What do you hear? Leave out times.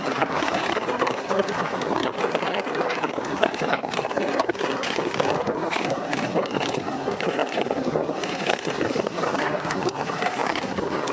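Steady rushing wind on the microphone while riding a bicycle along a concrete path, mixed with the rolling noise of the ride and scattered small clicks.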